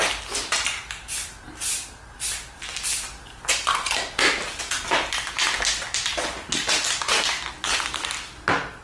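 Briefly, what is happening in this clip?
Aerosol spray paint can spraying in many short, irregular spritzes.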